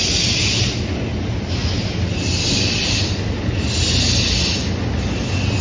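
Repeated bursts of hissing spray, four times, each about a second long, over a steady low machine hum.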